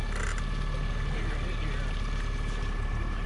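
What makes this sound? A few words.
outboard motor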